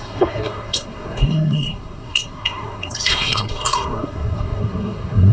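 Fig glycerite poured from a glass jar through a metal mesh strainer, dripping and trickling about three and a half seconds in. Before it come a few faint clinks of glass and metal.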